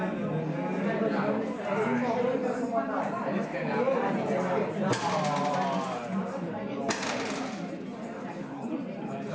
gelsenkirchen-horst, devensstrasse - gaststätte norkus